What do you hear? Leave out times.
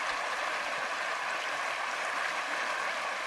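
Steady rush of running water, broken by a few short sharp splashes.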